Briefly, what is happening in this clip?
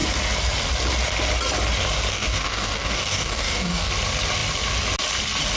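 Chopped vegetables sizzling in hot oil in a pressure cooker as a metal spatula stirs them.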